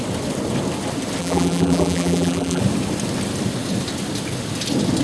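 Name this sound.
thunderstorm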